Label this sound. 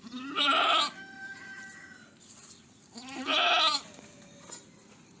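goat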